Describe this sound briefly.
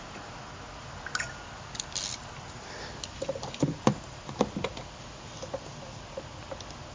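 Scattered light clicks and taps of hand work: a screwdriver turning a hose clamp tight, and parts being handled in the engine bay.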